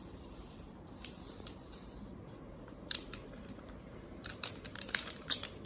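Short, sharp plastic clicks and snips of a seasoning sachet being handled: two single clicks at first, then a quick run of them near the end.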